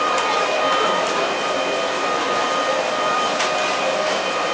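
Stopped Mexico City Tren Ligero light-rail train standing at the platform with its doors open: a steady electric whine with several fixed tones, with a few faint knocks.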